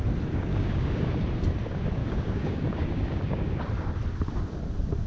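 Wind buffeting a helmet-mounted GoPro Hero5 Black's microphone while riding a mountain bike: a loud, steady low rumble, with scattered short ticks and rattles from the bike running over the trail.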